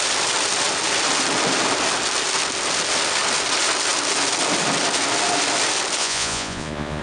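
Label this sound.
rain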